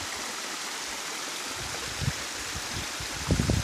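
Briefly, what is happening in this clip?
Narrow waterfall pouring into a rocky stream: a steady rushing hiss of falling water.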